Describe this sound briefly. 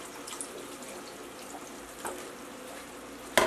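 Milk being poured slowly into a pot of hot candy syrup, a steady running, pouring sound.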